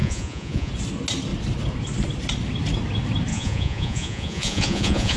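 Four sharp knocks, irregularly spaced, as the front hub and brake caliper assembly is rocked by hand. The steering knuckle is shifting on a worn lower control arm ball joint that has play in it.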